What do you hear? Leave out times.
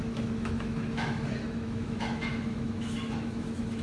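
Steady low hum of kitchen machinery, with a constant low tone, and a few faint light clicks and knocks scattered through it.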